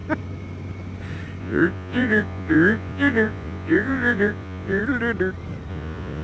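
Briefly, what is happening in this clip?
Steady low hum of a Yamaha FJR1300's inline-four engine and wind at riding speed.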